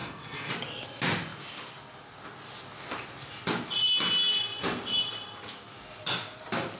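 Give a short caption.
A basketball bouncing on a hard tiled floor in a small room: irregular thumps.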